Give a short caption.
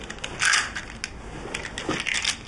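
A cloth pillow and pillowcase rustling and crinkling as it is squeezed and pulled about by hand, in short irregular bursts.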